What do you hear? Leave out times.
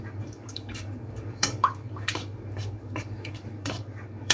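Black plastic spoon stirring thick coconut milk in a nonstick wok, with irregular small clicks of the spoon against the pan and wet dripping sounds, over a steady low hum.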